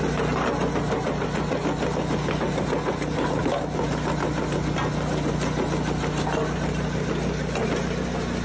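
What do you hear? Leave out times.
Dragon Equipment CR400 jaw crusher, its Vanguard EFI 23 hp V-twin petrol engine running steadily while it crushes bricks and rubble.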